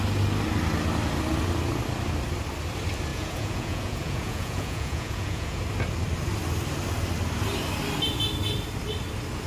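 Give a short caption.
Steady road traffic noise.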